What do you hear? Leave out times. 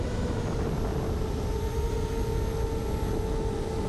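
Electric motors of an FPV quadcopter whining, heard from the onboard camera, over wind rushing across the microphone.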